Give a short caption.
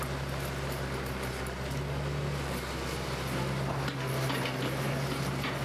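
Engine of heavy construction machinery running steadily, with scattered clanks on top.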